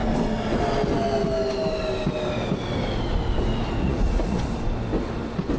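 Tobu 30000 series electric train slowing down, its traction motor drive whining in several tones that fall steadily in pitch, with its wheels clicking over rail joints.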